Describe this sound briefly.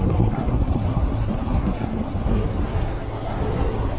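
Steady road and wind noise in the cabin of a 2024 Toyota Corolla cruising at highway speed: a continuous low tyre rumble under a rushing hiss.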